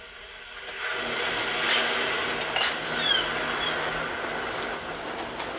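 Three-rail model train running along the track: a steady rolling rumble that swells about half a second in, with a few sharp clicks and some short high falling squeaks in the second half.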